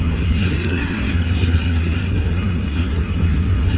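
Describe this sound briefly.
A car driving at road speed.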